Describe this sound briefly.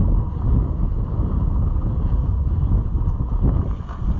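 Mountain bike riding along a dirt trail: wind buffeting the microphone and tyre rumble, with scattered clicks and rattles from the bike over the bumps.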